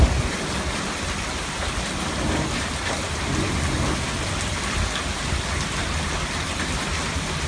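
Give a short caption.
Steady heavy rain from a squall-line thunderstorm falling on a sidewalk, plants and mulch.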